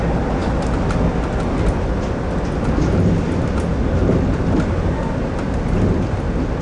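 Shonan Monorail suspended car under way, heard from inside the driver's cab: a steady running noise from its rubber tyres rolling inside the overhead steel box-girder track, with faint light clicks over it.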